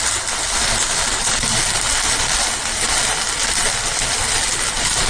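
Onion-tomato masala sizzling in a non-stick pan: a low, steady crackling hiss.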